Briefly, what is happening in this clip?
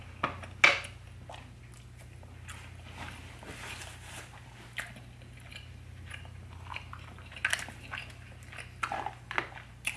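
Close-miked chewing and mouth smacks of someone eating a sauced seafood boil, with scattered sharp clicks.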